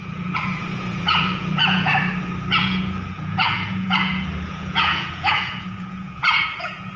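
A confined puppy yelping over and over: a dozen or so short, high yelps, about two a second, each falling in pitch. A steady low hum runs underneath.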